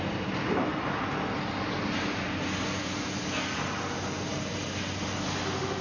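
Section roll-bending machinery running: a steady low hum of several tones, with an even hiss joining about two and a half seconds in.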